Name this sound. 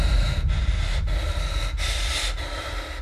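breathing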